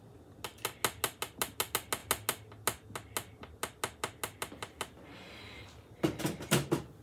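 A wooden spoon filled with wet brown slick paint tapped rapidly against the work surface, about five quick taps a second for some four seconds, then a few more taps near the end; the tapping settles and smooths the paint in the spoon's bowl.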